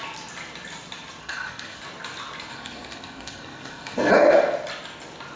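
One short, loud voice-like call about four seconds in, over faint light clicks and taps at the bench.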